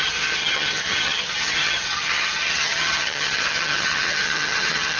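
Sawmill band saw running steadily without cutting, a constant machine hum with a steady high whine.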